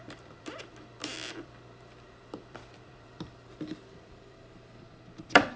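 Needle-nose pliers gripping and working wooden dowels out of a sofa frame joint: scattered small clicks and a short scrape, with one sharp knock near the end.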